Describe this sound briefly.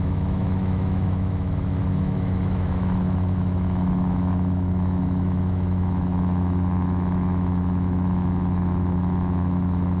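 Magni M24 gyroplane's engine and pusher propeller droning steadily in flight, heard inside the cockpit.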